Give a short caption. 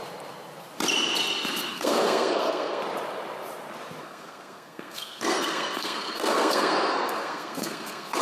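Tennis rally.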